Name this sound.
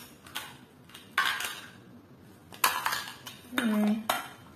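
blender lid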